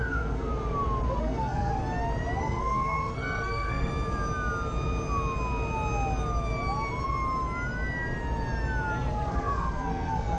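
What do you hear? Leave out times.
A fire engine's sirens wailing while it runs to a call, heard from inside the cab.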